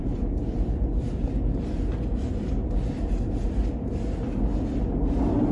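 R160 subway train running, a steady low rumble.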